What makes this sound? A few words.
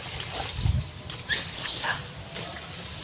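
monkey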